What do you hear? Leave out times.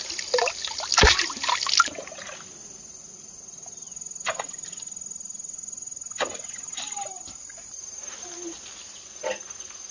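Crickets chirping steadily.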